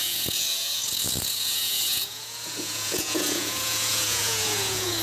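Handheld angle grinder cutting a flat steel bar: a steady high grinding hiss that eases off about two seconds in. A few sharp metal clicks come through, and near the end the motor's whine falls in pitch.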